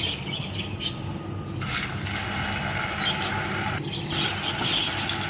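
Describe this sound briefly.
Chicken mince sizzling as it fries in hot oil in a nonstick pan.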